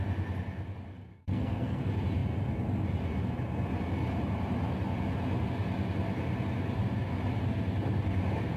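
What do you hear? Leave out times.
Steady low rumble of a VR electric intercity train running at speed, heard from inside a carriage.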